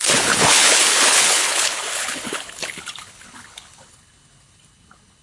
splash body dive into water pool
recorded with Sony PCM-D50, Tascam DAP1 DAT with AT835 stereo mic, or Zoom H2
dive, body, water, into, pool, splash